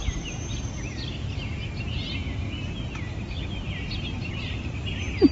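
Outdoor spring ambience with small birds chirping and calling continuously, over a low steady rumble; two short, low sounds come close together near the end.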